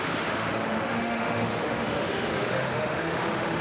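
Loud, steady crowd noise in a gym hall, many voices at once during a bench-press attempt.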